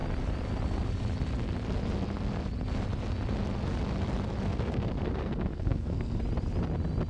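3DR Iris+ quadcopter in flight, heard from its on-board camera: the electric motors and propellers give a steady high whine and a lower hum under heavy wind buffeting on the microphone.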